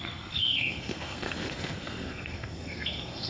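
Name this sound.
birds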